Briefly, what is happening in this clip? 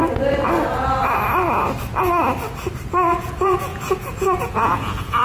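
One-month-old baby making a string of short, high-pitched fussing vocal sounds.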